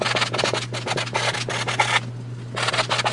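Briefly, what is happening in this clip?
Marker tip scratching across card stock as a note is handwritten, in short strokes with brief pauses between them, over a faint steady low hum.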